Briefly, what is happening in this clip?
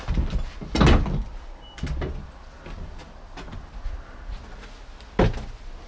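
Old wooden door being handled.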